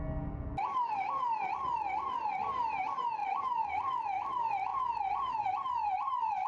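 Ambulance siren cutting in about half a second in and cycling fast, each note jumping up sharply and sliding back down, about twice a second.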